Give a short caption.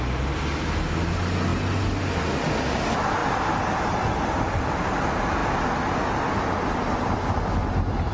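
Road and engine noise heard inside a moving car, loud and steady.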